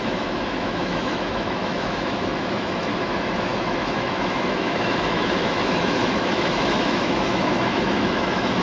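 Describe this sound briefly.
Freight train cars rolling past.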